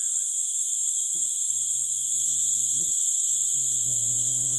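Steady, high-pitched chorus of insects, continuous and unbroken. A low steady hum joins about three and a half seconds in.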